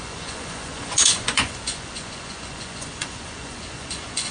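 A few sharp, irregular metal clicks from a socket wrench being worked on a bolt of a brake mounting plate, two of them louder about a second in and more near the end.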